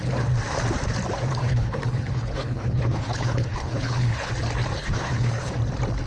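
Sea water splashing and lapping against the hull of a moving fishing kayak, over a steady low rumble.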